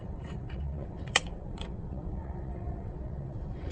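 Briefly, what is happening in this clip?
Scattered sharp clicks and light taps of fingernails on a clear plastic eyelash tray as it is handled and turned.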